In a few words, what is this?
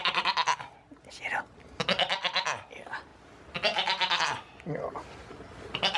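goat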